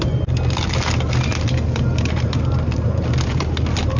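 Plastic frozen-food packaging crinkling and clicking as it is handled, in many short, irregular crackles over a steady low hum.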